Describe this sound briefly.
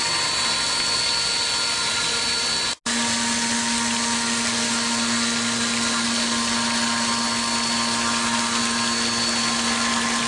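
5-axis CNC machine running through a cut: a steady machine whine made of several held tones over a hiss.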